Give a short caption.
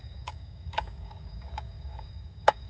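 Scattered light clicks and rattles of the plastic housing and wiring of a 2010 Honda Odyssey fuel pump module being handled and fitted together by hand.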